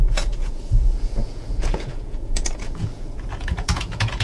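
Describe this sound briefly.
Irregular clicks and taps of typing on a computer keyboard.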